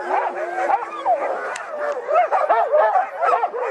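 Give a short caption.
A team of harnessed sled dogs barking and yelping all at once in a dense, unbroken din, with a long drawn-out howl rising out of it now and then.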